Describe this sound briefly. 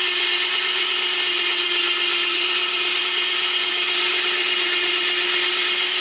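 Bosch PBD 40 bench pillar drill running under load, its large bit boring into a wooden beam: a steady motor hum and whine with the cutting noise of the wood.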